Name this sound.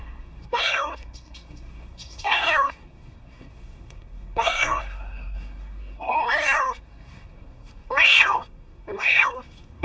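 kitten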